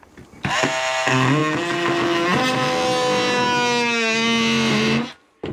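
Power drill cutting a hole in the plastic of the feeder, its motor running under load for about four and a half seconds with the pitch shifting in steps as the load changes, then stopping abruptly.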